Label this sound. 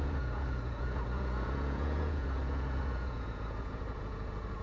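motorcycle engine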